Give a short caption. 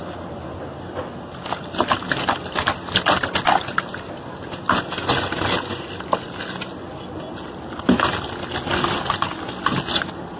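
Hands crumbling and squeezing wet cement and sand in a plastic basin of water, giving irregular splashes, squelches and small crackles.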